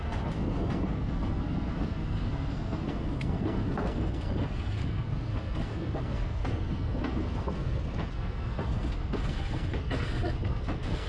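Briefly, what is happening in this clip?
Passenger train running, heard from an open coach door: a steady rumble of wheels on rail with clickety-clack.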